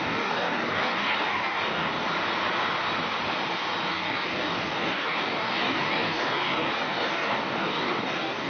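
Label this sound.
jet engine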